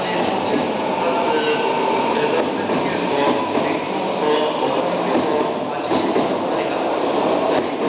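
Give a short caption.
E4 series double-decker Shinkansen departing, its cars rolling past with a steady rumble of wheels and running gear and scattered clicks from the rails.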